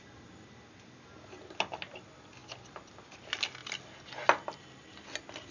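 Scattered light clicks and knocks as a microwave oven's control circuit boards and ribbon cables are handled, the loudest knock near the end.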